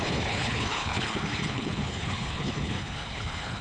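Electric motors and propellers of a radio-controlled hexcopter running on a 3-cell LiPo battery, a steady buzzing whir as it hovers low. It fades slightly as it drifts away.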